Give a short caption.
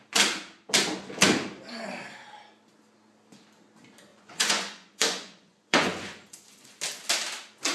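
Wooden shipping crate being pried apart with a crowbar: an irregular run of sharp knocks and wood cracks as a side panel is worked loose.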